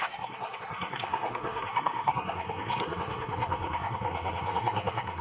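Royal Enfield Bullet 350 BS6's air-cooled 350 cc single-cylinder four-stroke engine, heard at its stock exhaust silencer, firing up on the kick-start and settling into a steady, rhythmic idle.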